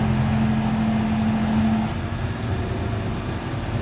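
Scania garbage truck's diesel engine running with a steady hum that drops away about halfway through, leaving a lower engine rumble.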